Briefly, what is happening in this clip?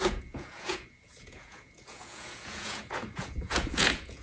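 A large kitchen knife cutting into a whole watermelon: irregular crunches and cracks as the blade saws through the rind.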